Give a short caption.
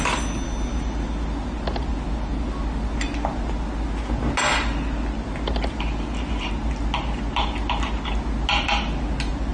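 Knife and fork clinking and scraping on a ceramic plate, in scattered sharp clicks; the loudest.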